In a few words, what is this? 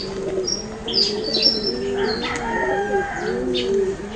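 pigeon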